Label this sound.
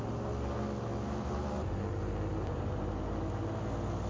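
airboat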